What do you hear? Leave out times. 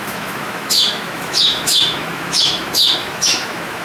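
Sparrow chirping.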